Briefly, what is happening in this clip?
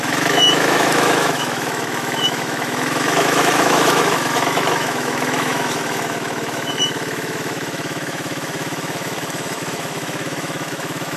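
Honda ATC185S three-wheeler's single-cylinder four-stroke engine running near idle.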